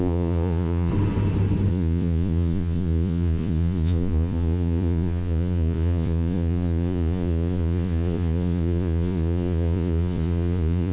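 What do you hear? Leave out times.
Twin Pratt & Whitney PT6A turboprop engines and propellers of a King Air A100 droning in the cockpit, a steady multi-tone hum over a low rumble.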